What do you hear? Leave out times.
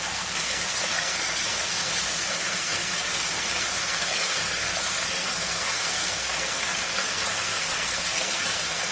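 Bathtub spout running, water pouring into the tub as it fills.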